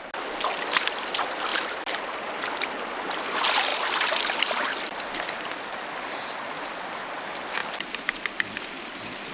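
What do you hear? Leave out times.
Shallow river running over stones, a steady rushing hiss.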